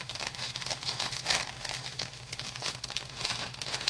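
Plastic snack bag of pork rinds crinkling as hands grip and pull at it, a run of quick irregular crackles. A steady low hum runs underneath.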